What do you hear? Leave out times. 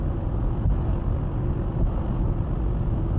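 Road noise of a car driving on a motorway, picked up by a dashcam: a steady low rumble of tyres and engine.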